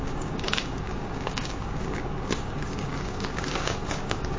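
Plastic courier mailer bag crinkling and rustling as it is handled and pulled open by hand: a steady run of sharp crackles and rustles.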